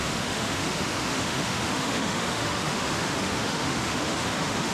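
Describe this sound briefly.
A mountain stream in heavy flow, pouring as white water over a steep rock slab: a loud, steady rush.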